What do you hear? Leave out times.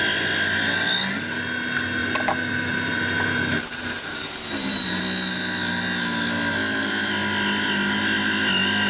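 Mini benchtop table saw cutting through a wooden board.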